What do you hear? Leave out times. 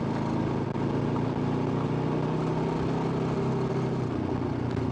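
Kawasaki KLR650's single-cylinder engine running steadily while riding along, its pitch drifting gently up and down, over a steady rush of wind and road noise.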